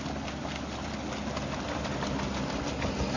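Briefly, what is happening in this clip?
Sherp amphibious ATV's diesel engine running steadily as it crawls through swamp mud and water, its big low-pressure tires churning the water.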